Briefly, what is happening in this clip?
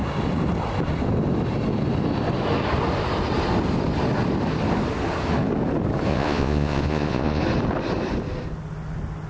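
Boeing 777's twin jet engines on final approach passing close: a loud, steady rushing noise with a faint high whine.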